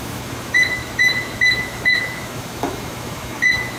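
Life Fitness exercise machine console beeping as its keypad buttons are pressed to enter workout settings. There are five short, high beeps: four about half a second apart, then one more a second and a half later.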